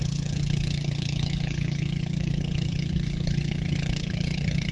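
Engine idling steadily with a constant low hum.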